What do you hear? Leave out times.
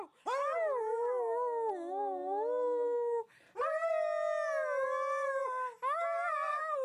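A husky-type dog howling and 'singing' in long wavering notes that slide up and down in pitch.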